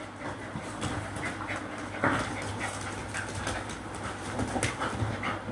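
Two dogs panting and scuffling quietly as they play tug-of-war over a cloth, with irregular short puffs of breath and small knocks.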